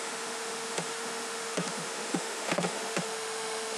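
Computer mouse clicking, about eight short clicks at irregular intervals (two close together near the middle) as edges are shift-click selected, over a faint steady electrical hum.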